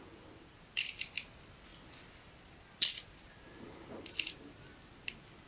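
Small Böker Plus balisong (butterfly knife) being handled, its metal parts giving sharp clicks: three quick clicks about half a second in, one louder click about two and a half seconds in, two more around the middle-late part and a faint one near the end.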